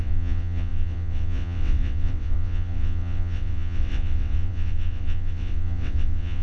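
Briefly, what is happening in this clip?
Jeepster engine and road noise at steady cruising speed, picked up by a hood-mounted camera, with wind buffeting and crackling on the microphone.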